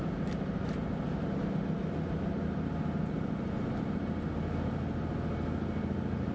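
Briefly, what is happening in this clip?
Car ferry MV Mayne Queen's engines running steadily underway, a loud low drone with a steady hum, heard from on board. A few faint ticks sound over it.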